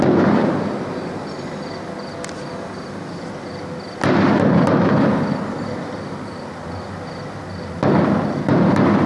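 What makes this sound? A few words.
fireworks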